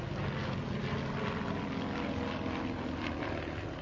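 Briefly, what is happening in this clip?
Two small single-engine propeller aerobatic planes flying in formation, their engines droning with a pitch that rises and falls as they manoeuvre.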